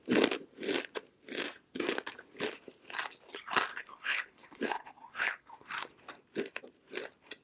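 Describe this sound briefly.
Chunks of dry edible clay being bitten and chewed, a fast run of crisp crunches.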